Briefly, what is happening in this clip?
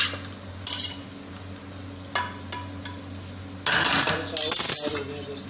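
Metal spatula scraping and stirring boiled rice in an aluminium saucepan, a series of short strokes against the pan.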